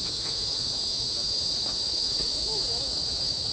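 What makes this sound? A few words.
insects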